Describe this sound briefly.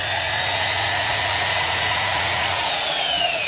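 Jeweller's flexible-shaft rotary tool running at high speed, a steady high whine.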